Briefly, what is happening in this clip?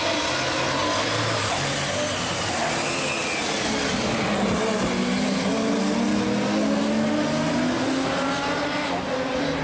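Super 1600 rallycross cars' four-cylinder engines revving hard as they race round the circuit, the pitch climbing and dropping again and again with throttle and gear changes.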